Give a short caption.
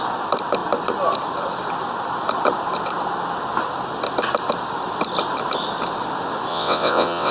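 Great tit hammering a black sunflower seed open with its bill against a wooden perch.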